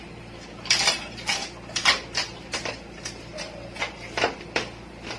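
Close-mic eating sounds: crunching and chewing of crispy roast pig's head (lechon ulo) skin and meat. A quick run of sharp crunches and smacks, thickest between about a half and two and a half seconds in, then sparser.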